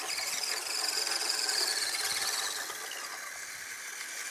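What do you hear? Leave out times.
High-pitched electric motor and gear whine of radio-controlled scale crawler trucks driving toward the microphone.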